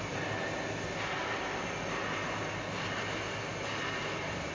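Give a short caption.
Steady mechanical running noise of a crane-hung, motor-driven clamshell grab in operation, its drive unit running while the shells work.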